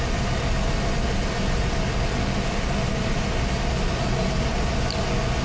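Car engine idling steadily while still cold, heard inside the cabin as a low, even rumble with a faint steady hum above it.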